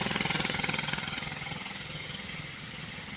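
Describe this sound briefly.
A small engine running with a fast, even firing rhythm, like a motorbike.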